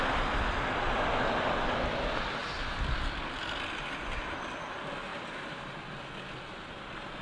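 A vehicle driving past on the street, loudest at first and fading away over the next few seconds.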